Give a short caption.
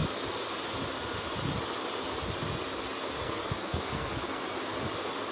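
Steady rushing noise with irregular low buffeting thumps, the sound of moving air striking a microphone.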